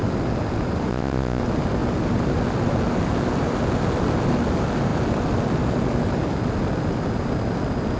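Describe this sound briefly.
Parkzone Radian electric glider under power, heard from its onboard camera: the electric motor and folding propeller running steadily while it climbs, mixed with a loud, steady rush of air over the microphone. A faint hum comes and goes underneath.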